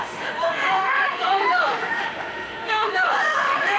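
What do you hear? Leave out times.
Many high-pitched voices calling and shouting over one another, with no single clear word.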